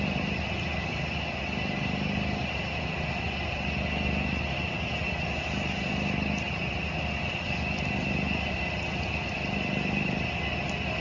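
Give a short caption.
Cat purring.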